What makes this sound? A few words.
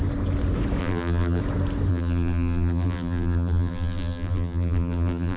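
wind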